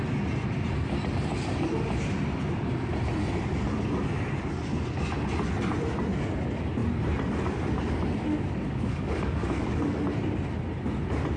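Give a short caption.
Loaded stone hopper cars of a freight train rolling past, a steady rumble with a run of clicks as the wheels pass over rail joints.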